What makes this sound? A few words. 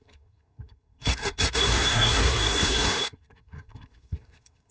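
cordless drill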